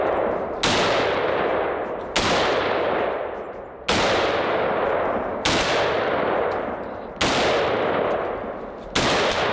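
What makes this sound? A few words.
rifle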